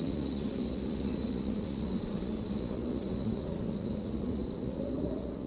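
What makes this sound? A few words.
cricket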